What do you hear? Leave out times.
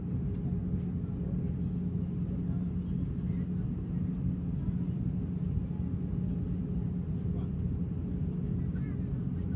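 Steady cabin noise of an Airbus A319 in flight, heard from a window seat over the wing. The engines and airflow make a deep even rumble, with a constant low hum running through it.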